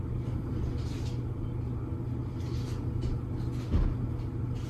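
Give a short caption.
A steady low hum throughout.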